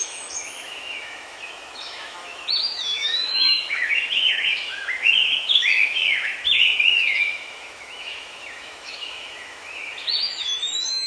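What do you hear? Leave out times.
Wild birds singing.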